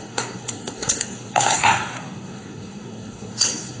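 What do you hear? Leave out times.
Kitchen knife tapping and scraping on a cutting board and bowl as cut corn kernels are pushed off into the bowl.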